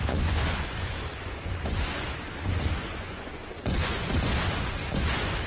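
A series of explosions from Iron Dome rocket interceptions: four sharp booms, each with a deep rolling rumble that fades over about a second, coming every one to two seconds.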